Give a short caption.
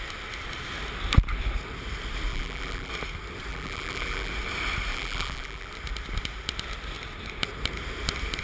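Skis or a snowboard sliding and scraping over packed snow, with wind rumbling on the GoPro HD's microphone.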